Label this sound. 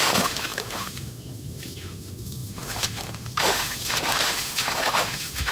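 water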